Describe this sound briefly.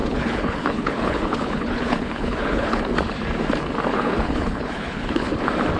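Pivot Trail 429 mountain bike ridden over rocky dirt singletrack: tyres crunching on dirt and stones and the bike rattling and clicking over bumps, with wind on the microphone.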